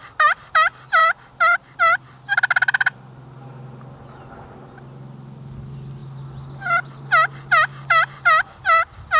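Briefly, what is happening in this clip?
Turkey yelping.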